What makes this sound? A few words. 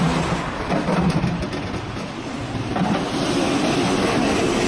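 stove lid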